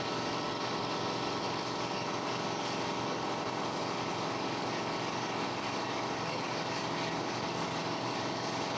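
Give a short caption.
Glass-bead sandblasting cabinet blasting a metal casting.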